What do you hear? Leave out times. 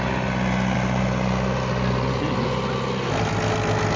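Farm tractor diesel engine running steadily.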